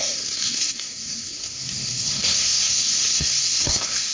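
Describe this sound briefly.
Sliced onions and garlic sizzling in a large aluminium wok, with a wooden spatula scraping and knocking against the pan as they are stirred.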